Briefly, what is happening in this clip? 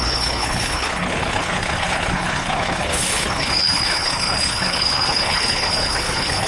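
Fire engines creep past with their diesel engines rumbling, along with several long high-pitched brake squeals and a few short hisses of air brakes.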